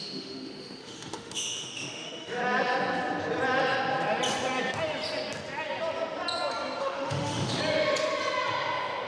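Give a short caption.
A handball bouncing on a wooden sports-hall floor as players dribble and pass, among shouted calls from players and coaches, all echoing in the large hall.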